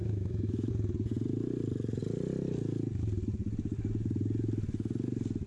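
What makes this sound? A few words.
dirt bike engine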